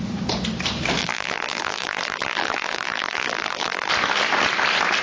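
Audience applauding, starting about a second in and going on steadily.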